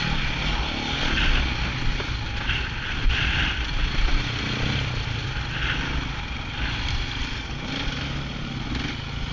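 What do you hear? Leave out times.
KTM enduro motorcycle's engine running under the rider on a rough dirt track, the revs rising and falling.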